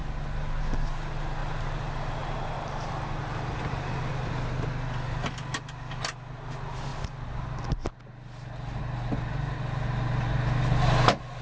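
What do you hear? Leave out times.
Daihatsu Hijet truck's 547 cc engine idling steadily.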